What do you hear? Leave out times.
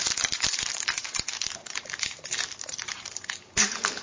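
Foil wrapper of a Bowman Chrome trading-card pack being torn open and crinkled in the hands, a dense crackle with many sharp little crackles.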